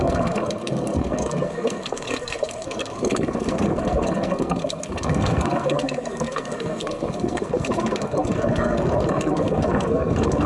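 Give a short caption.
Underwater sound of a scuba diver breathing through a regulator.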